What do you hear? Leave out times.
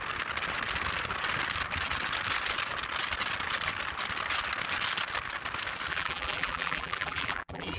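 Wind rushing over the microphone and road noise from a moving car.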